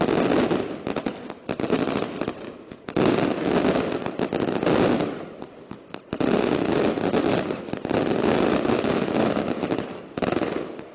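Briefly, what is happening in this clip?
Maltese daylight fireworks: aerial shells bursting overhead, each scattering many small bright reports, so the bangs run together into dense crackling volleys.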